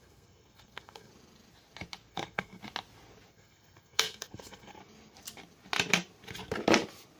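Utility knife cutting a hole in a thin plastic cookie box, heard as irregular short scratching, crackling strokes with pauses between them. The strongest come about halfway through and in a run near the end.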